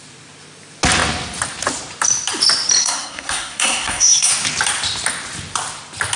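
Table tennis rally: the ball clicks sharply off the bats and the table in quick succession, starting suddenly about half a second in, with a few short high squeaks of players' shoes on the court floor.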